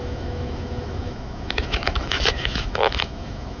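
Light handling noises: a quick run of about ten short clicks and rustles over a second and a half, as the sewn fabric-and-vinyl bag panel is handled, after a near-silent start.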